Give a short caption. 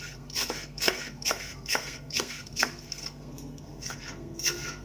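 Kitchen knife slicing cabbage into thin strips on a cutting board.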